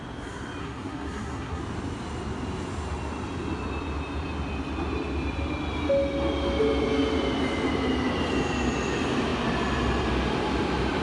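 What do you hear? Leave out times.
Light rail train pulling into the station and slowing to a stop.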